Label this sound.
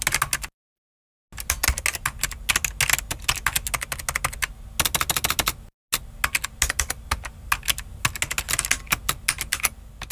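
keyboard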